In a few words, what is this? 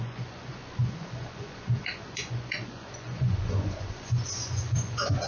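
laptop screen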